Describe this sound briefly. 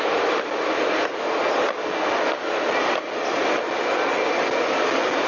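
Steady roar of military aircraft engines running on the apron, with a thin high whine.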